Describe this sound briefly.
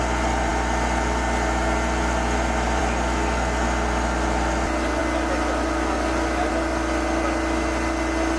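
Steady mechanical hum of running machinery.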